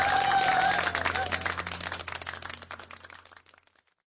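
Group clapping with a faint voice over it, fading out to silence about three and a half seconds in.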